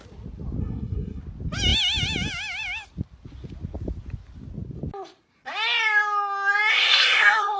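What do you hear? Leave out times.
A cat meowing over and over.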